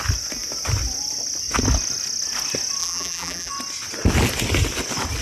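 Steady high-pitched drone of insects in tropical forest, with footsteps crunching and rustling through dry leaf litter, heavier from about four seconds in.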